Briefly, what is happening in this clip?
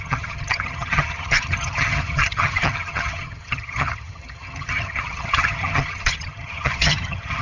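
Whitewater rapids rushing around a kayak, with waves breaking over its bow in frequent sharp splashes over a steady low rumble.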